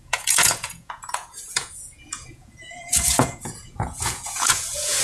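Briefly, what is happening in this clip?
Tools and parts being handled and set down on a workbench.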